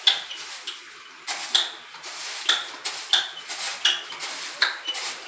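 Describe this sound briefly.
Steel shovel scraping and clinking against a concrete slab while spreading damp sand-cement mortar.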